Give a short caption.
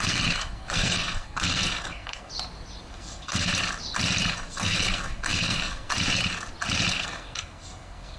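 Small engine of a power sprayer being cranked with its recoil starter in three bursts of rapid, rhythmic strokes, failing to catch each time: a hard-starting engine that will not fire.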